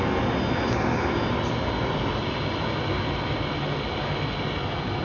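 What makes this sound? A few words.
RC excavator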